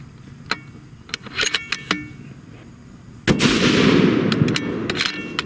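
A single shot from a 6.5 Creedmoor precision rifle fitted with a muzzle brake, about halfway through: a sharp crack followed by a long fading echo. A few faint clicks come before it.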